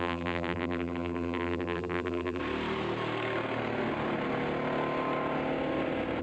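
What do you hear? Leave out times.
Several go-kart engines running and revving together, their pitches rising and falling and overlapping as the karts accelerate and pass.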